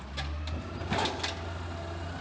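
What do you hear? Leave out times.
Automated side-loader garbage truck working its lift arm: the diesel engine revs up and settles back in steps to drive the hydraulics.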